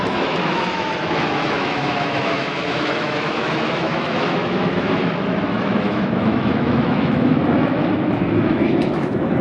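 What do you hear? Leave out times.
A formation of six Blue Angels F/A-18 Hornet jets flying past, their jet engines roaring loudly and steadily.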